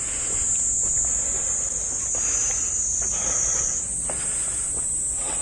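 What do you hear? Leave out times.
Footsteps walking at a steady pace on an asphalt path, over a steady high-pitched insect drone.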